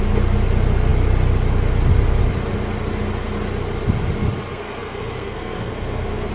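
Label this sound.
tire valve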